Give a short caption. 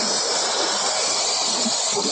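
Aerosol can of black spray paint hissing in one long, steady spray.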